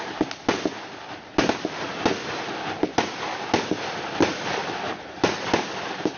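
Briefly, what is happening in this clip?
Pyrofactory 'Austrian Power' consumer firework battery firing: a rapid, continuous string of sharp reports as shots launch and burst, over dense crackling.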